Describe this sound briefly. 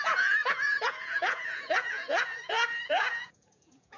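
Loud, close laughter in two long fits.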